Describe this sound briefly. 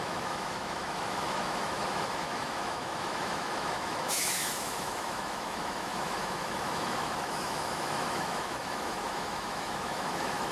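Diesel trains running at a station: a Voyager diesel-electric unit pulling away and a class 165 Turbo diesel-hydraulic unit drawing into the platform, engines running steadily.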